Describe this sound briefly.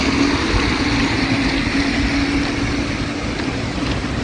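Steady wet-weather hiss of rain and car tyres on a wet road.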